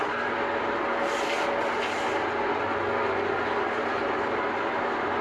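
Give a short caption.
Ridgid K-60 sectional sewer machine's electric motor running steadily, spinning 7/8-inch cable into a clogged drain, with scattered clicks and rattles from the cable.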